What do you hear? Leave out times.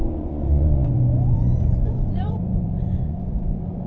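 C7 Corvette Stingray's 6.2-litre V8, heard from inside the cabin, revving up under acceleration and dropping back several times as the car is driven through a run of curves.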